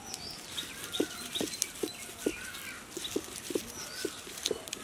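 A hen clucking repeatedly in short, uneven calls, about two a second, with fainter high chirps of small birds over them.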